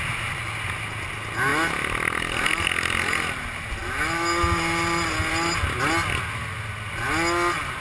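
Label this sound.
ATV engine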